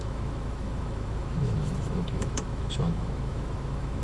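Steady low rumble in a car's cabin, with a brief murmured voice about one and a half seconds in and a few light clicks just after from the infotainment system's hard buttons being pressed.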